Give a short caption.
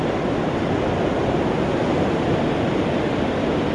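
Steady wash of ocean surf, with no single wave or other event standing out.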